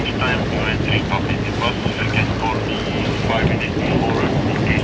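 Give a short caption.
Strong wind buffeting the microphone over sea noise aboard a sailboat, with a handheld VHF radio's voice traffic coming through in broken snatches.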